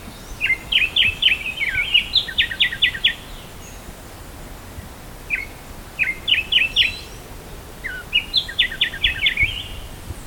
Hato Corozal, Casanare, Colombia - Màs aves